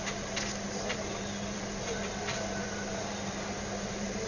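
Steady machine hum of the room, with a constant low drone, likely the repair shop's air conditioning. Over it come a few light clicks in the first second or so and once more about halfway through, from metal tweezers working along the phone's frame.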